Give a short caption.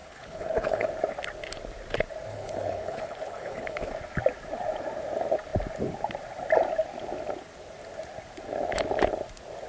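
Muffled water sound recorded underwater just below the surface: irregular surges of sloshing and gurgling, with scattered sharp clicks and knocks.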